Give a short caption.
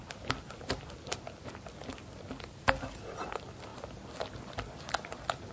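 Wire whisk beating a thick cream cheese batter in a glass bowl.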